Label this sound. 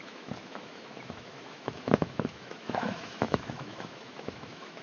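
rain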